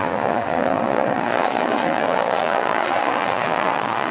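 Twin jet engines of a Super Hornet-family fighter flying low past: loud, steady jet noise with a thin high whine over it, easing off near the end.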